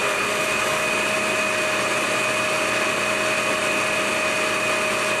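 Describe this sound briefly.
Electric blender running steadily, whirring yogurt, honey and vanilla into a creamy sauce.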